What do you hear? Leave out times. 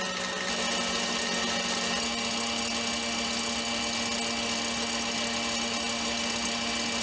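KitchenAid Heavy Duty stand mixer running, its wire whisk beating egg white in a stainless steel bowl.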